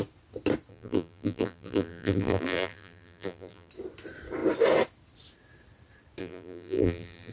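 Screwdriver turning a Phillips screw in the metal chassis of a diecast toy truck, with the model handled: irregular light clicks and scrapes, and a louder click about seven seconds in.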